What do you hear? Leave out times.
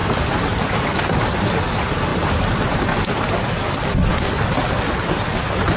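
Steady rain falling, an even hiss dotted with frequent sharp ticks of single drops.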